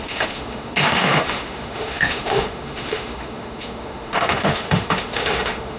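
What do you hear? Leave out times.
Stainless-steel brewing fittings and valves clinking against each other while their packing paper and plastic wrap rustle, as they are dug out of a box.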